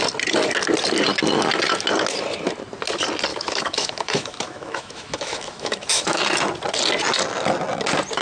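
Plastic Mega Bloks building pieces clicking and clattering as they are handled, pressed together and set down on a table, in a string of short, sharp clicks.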